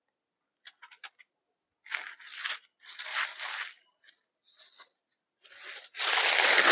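A folded printed saree being unfolded and spread out on a counter: short bursts of fabric rustling, then a louder, longer rustle about five and a half seconds in as the saree is lifted together with the white packing sheet folded inside it.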